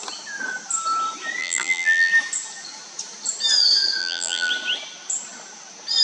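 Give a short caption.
Malabar whistling thrush calling.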